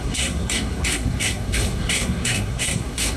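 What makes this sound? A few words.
salt grinder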